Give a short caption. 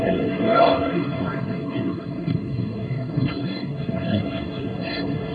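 Open-air football pitch ambience with distant shouts from players and spectators.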